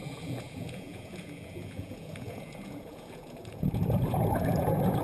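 Heard underwater, a diver's exhaled breath bursting out as a loud stream of bubbles about three and a half seconds in, after a quieter stretch of low rumble.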